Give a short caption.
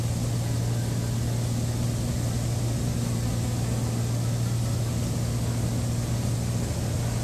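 Light airplane's piston engine and propeller droning steadily, heard from inside the cabin as an even, loud low hum.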